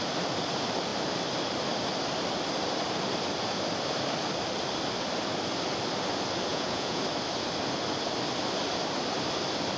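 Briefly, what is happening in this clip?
Whitewater rapid pouring between boulders.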